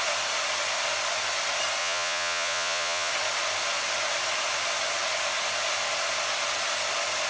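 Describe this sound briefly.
Bauer 10-amp variable-speed portable bandsaw running steadily, a constant even motor-and-blade noise that does not change.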